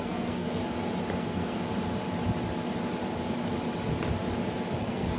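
Steady machine hum and hiss, like a running room fan, with a few faint short clicks.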